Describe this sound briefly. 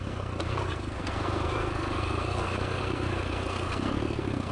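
Honda CRF230F's single-cylinder four-stroke engine running under way, its pitch repeatedly rising with the throttle and dropping back as the gears change.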